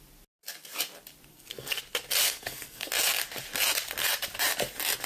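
Cup ramen packaging being unwrapped and peeled open by hand: a dense crinkling and crackling of the plastic film and lid that starts about half a second in and grows louder.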